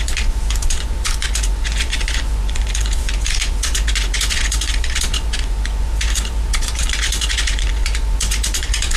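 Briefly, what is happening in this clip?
Typing on a computer keyboard: quick runs of keystrokes with short pauses between them, as code is typed in.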